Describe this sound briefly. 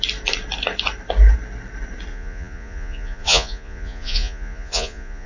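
Plastic sauce sachet of a cup ramen being twisted and torn open by hand: scattered sharp crinkles and crackles of the film.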